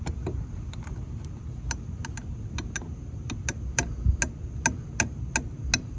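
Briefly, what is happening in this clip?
Small, sharp metal clicks from snap ring pliers and a snap ring being worked onto a motorcycle hand lever's pivot pin.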